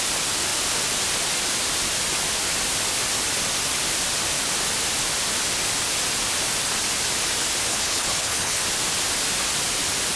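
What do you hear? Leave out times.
Loud, steady static hiss, like white noise, filling the whole audio track.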